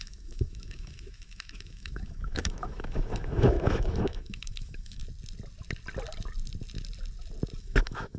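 Water sloshing and gurgling at the sea surface, heard through an underwater camera's microphone, with scattered clicks throughout and a louder rush of splashing about two and a half to four and a half seconds in as the spearfisher moves at the surface.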